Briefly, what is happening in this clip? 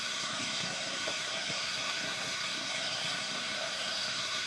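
Heat embossing gun running steadily, its fan blowing with a faint steady whine, melting silver embossing powder on a stamped paper bow.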